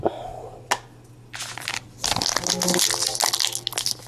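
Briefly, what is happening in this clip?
Foil wrapper of a 2016 Panini Elite Extra Edition baseball card pack crinkling and being torn open by hand. A few light handling taps come first.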